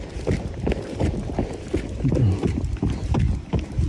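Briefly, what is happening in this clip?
Running footsteps on a packed dirt trail.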